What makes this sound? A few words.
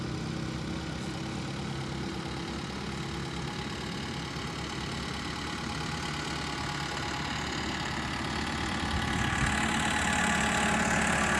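excavator engine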